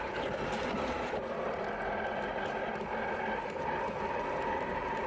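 Redcat Gen8 Axe Edition 1/10-scale RC crawler driving, its brushless motor and gears giving a steady whine over a rattling drivetrain, picked up by a camera inside its cab.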